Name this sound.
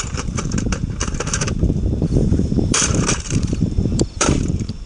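club hitting boombox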